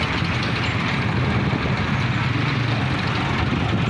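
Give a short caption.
Farm tractor engine running steadily at low revs as the tractor moves slowly, a constant low rumble without breaks.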